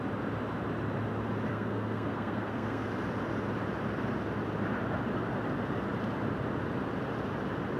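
Steady rumbling noise of the helicopter destroyer JS Hyuga passing close under its gas-turbine propulsion, with a faint low hum that fades about two seconds in.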